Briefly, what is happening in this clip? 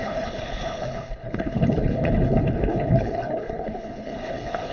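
A scuba diver's regulator breathing underwater.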